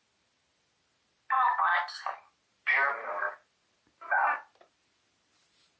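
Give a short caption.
Necrophonic ghost-box app playing through a phone speaker: about four short, chopped bursts of garbled voice-like sound with dead silence between them. The uploader takes them for spirit voices saying "good vibes here".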